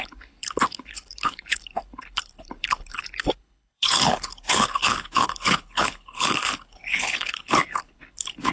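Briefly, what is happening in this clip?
A person eating, heard close up.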